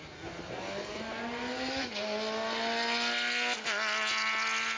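Hill-climb race car accelerating hard as it comes closer, its engine note rising and getting louder, then dropping back briefly at two upshifts about two and four seconds in.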